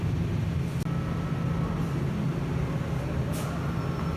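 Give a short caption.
Steady low mechanical hum or drone, like a fan or ventilation running.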